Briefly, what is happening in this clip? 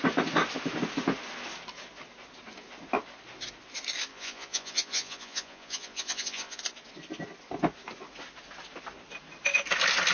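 Metal saw parts being handled and fitted by hand on a wooden bench: scattered clicks, taps and knocks of metal on metal and wood.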